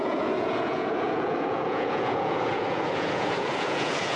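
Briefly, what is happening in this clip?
A formation of small jet aircraft taking off together at full power, a loud steady jet roar.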